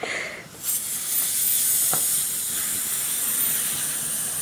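Helium hissing out of a balloon's neck as it is inhaled through the mouth: a steady hiss that starts about a second in.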